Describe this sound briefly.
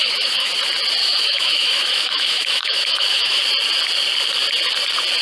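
Underwater sound picked up by a camera being towed and lowered through a lake.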